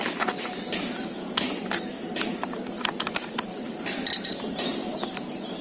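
Hard plastic blister pack with a cardboard backing being handled and worked open: irregular crinkling, sharp clicks and taps, over a steady background noise.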